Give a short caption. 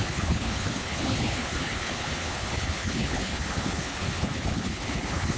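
Ocean surf breaking on a sandy beach, a continuous wash of waves that swells louder a few times as breakers come in, with wind buffeting the microphone.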